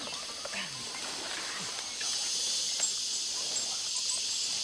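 A dense, steady high chirring of night insects, which gets louder about two seconds in, with a few faint scattered calls underneath.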